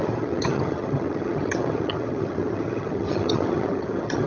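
Computer mouse button clicking four times at irregular intervals, over near-silent room tone with a faint steady hum.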